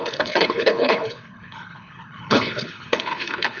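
Small hard parts clicking and clinking together as they are handled and rummaged through in a parts tray. There is a quick run of clicks, a short lull, then a few sharper single clicks.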